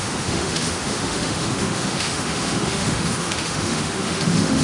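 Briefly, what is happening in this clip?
Heavy rain falling steadily in a severe thunderstorm, with rolls of thunder rumbling through it.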